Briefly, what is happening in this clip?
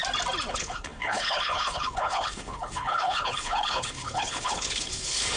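A flock of poultry calling excitedly.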